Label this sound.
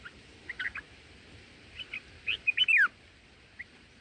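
bulbul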